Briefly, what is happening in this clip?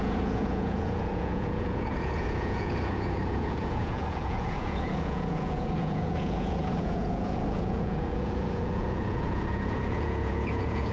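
The 200cc four-stroke engine of an SR5 rental kart running hard through laps, its pitch rising and falling as the driver goes on and off the throttle.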